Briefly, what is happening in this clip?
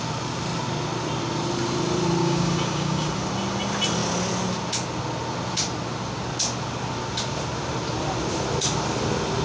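Barber's scissors snipping hair over a comb.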